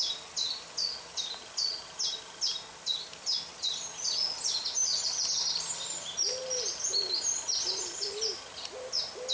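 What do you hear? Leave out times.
Woodland birdsong.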